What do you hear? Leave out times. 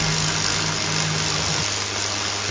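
Microwave oven transformer humming under load while high-voltage arcs crackle and hiss at the electrodes, burning a Lichtenberg figure into a pine board.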